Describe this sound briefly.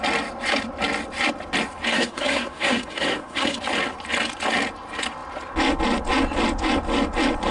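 Manual pocket chain saw (a length of saw chain between two handles) pulled back and forth through a fallen tree trunk.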